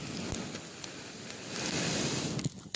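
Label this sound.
campfire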